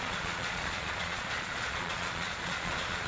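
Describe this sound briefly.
Power loom with a lappet attachment weaving, a loud, steady, rapid mechanical clatter.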